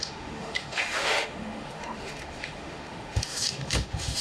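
Foil dog-food pouches rustling and rubbing against each other as they are handled on a table: a rustle about a second in and another past three seconds, with a few light knocks near the end.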